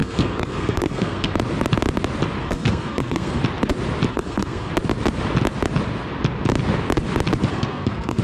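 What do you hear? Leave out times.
Daytime firework display: a dense, continuous crackle of many small sharp reports from crackling stars falling out of colour-smoke shells.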